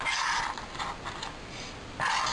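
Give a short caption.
Kitchen knife blade scraping sliced leeks across a plastic cutting board in several short strokes, gathering them up.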